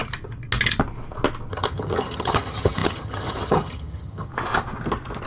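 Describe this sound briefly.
Foil Panini Prizm card packs crinkling and being torn open by hand, in several spells of rustling separated by quieter handling. A few sharp knocks come among them.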